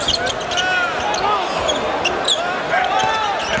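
Live basketball play on a hardwood court: the ball being dribbled and many short sneaker squeaks over the steady noise of an arena crowd.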